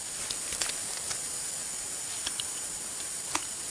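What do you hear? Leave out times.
Tropical rainforest canopy ambience: a steady high insect hiss, with about ten short, sharp clicks and chirps scattered through it.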